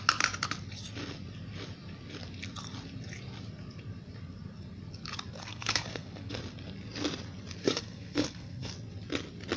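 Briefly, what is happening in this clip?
Close-miked biting and chewing of frozen white ice chunks: many sharp, brittle crunches in quick runs, with short pauses between mouthfuls.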